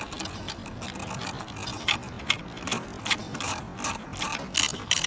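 A needle scratching and picking at a thin disc of dalgona honeycomb sugar candy in a metal tin, carving along the stamped shape: a series of short, faint scrapes that come faster, about two a second, in the second half.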